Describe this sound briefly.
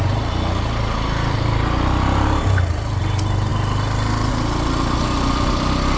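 Motorcycle engine running steadily while riding, with wind rushing over an action camera's microphone.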